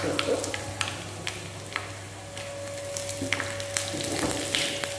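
Dried red chillies and popping mustard seeds sizzling in hot coconut oil in a small tempering pan, with scattered crackles and pops: the tempering for sambar.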